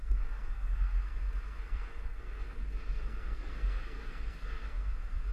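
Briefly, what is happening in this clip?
Wind buffeting the microphone of a camera carried by a snowboarder riding down a groomed slope, a steady low rumble that rises and falls.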